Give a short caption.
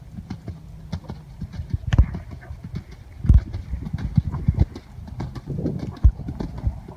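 Hoofbeats of a ridden horse moving over arena sand at a canter, a run of soft, irregular thuds.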